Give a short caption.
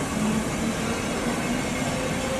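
Train of Deutsche Reichsbahn passenger coaches rolling past along the platform: a steady rumble of wheels and running gear.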